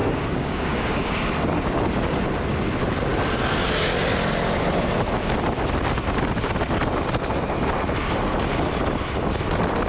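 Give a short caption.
Wind rushing over the microphone of a moving motorcycle, with engine and road-traffic noise underneath; steady and loud.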